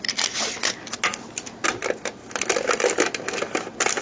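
Clear tape pulled from a small handheld dispenser, torn off and pressed down onto tin foil and a cardboard cereal box. It comes as a run of short clicks, crinkles and rustles, the sharpest about a second in.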